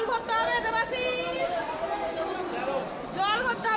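A woman talking close to the microphone, with other people's chatter around her.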